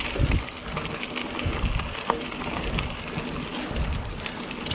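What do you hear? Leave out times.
Mountain bike ridden along a dirt singletrack: a steady noise of tyres on the trail, with clicks and rattles from the bike and uneven low rumbles.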